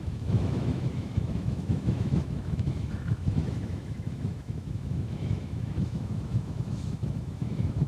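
Wind buffeting the microphone in open grassland: a gusting low rumble that rises and falls. Near the end comes a brief, wavering high-pitched call.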